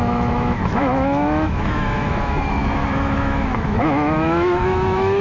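Yamaha R6 sportbike's inline-four engine running under way. The revs climb about a second in, drop back, then climb again around four seconds in and hold. Heavy wind rumble sits underneath.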